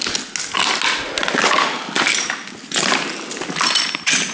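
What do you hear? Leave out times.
Footsteps crunching and scraping over debris and litter on a floor, in irregular steps.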